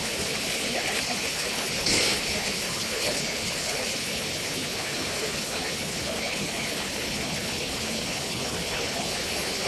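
City street ambience: a steady wash of traffic noise and crowd voices, with one sharp bang about two seconds in.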